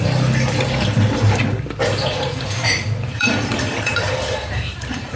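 Metal spoon clinking and scraping against a glass food container while cilok balls in broth are scooped and eaten, with close mouth and eating sounds; a sharp clink stands out about three seconds in.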